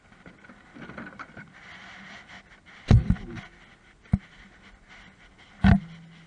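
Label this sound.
fishing gear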